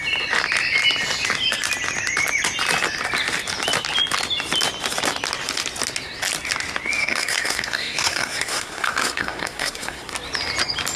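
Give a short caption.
Birds chirping and singing, mixed with repeated crinkling and rustling of a plastic meat package as it is opened and handled.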